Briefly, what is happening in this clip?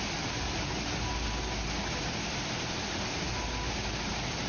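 Steady rush of running water: spring water pouring from a row of spouts into a trough, with a cascading forest stream close by.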